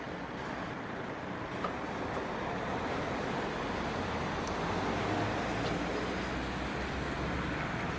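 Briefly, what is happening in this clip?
Steady street traffic: passing cars and a van, their engines and tyres running past in a continuous rumble that swells and fades.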